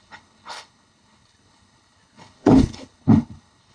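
Thrown screwdriver striking the wooden target: two sharp knocks about half a second apart, a little under three seconds in, the first the louder.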